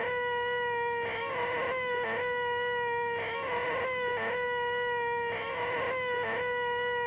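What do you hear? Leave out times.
A man's high, nasal, steady 'eeeeeh' screech: the 'most annoying sound in the world' bit, looped over and over with a brief break at each repeat.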